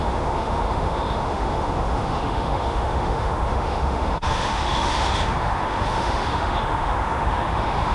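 Woodland ambience: a steady background hiss with faint, scattered bird chirps.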